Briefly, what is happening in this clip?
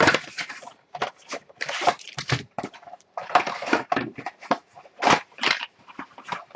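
Trading-card hobby box and its wrapped card packs being torn open and handled.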